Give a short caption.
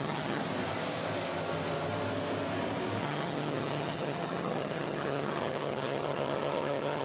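Several dirt-track stock car engines at racing speed, their pitch rising and falling over and over as the cars accelerate down the straights and lift for the turns.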